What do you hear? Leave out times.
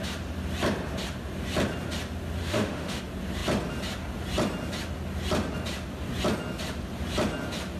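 Vulcan No. 1 air-powered pile hammer driving a timber pile.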